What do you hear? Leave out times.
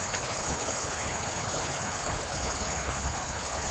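Steady rushing hiss, like running water.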